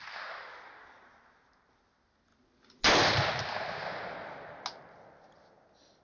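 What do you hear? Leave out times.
AR-15 rifle fired in slow single shots.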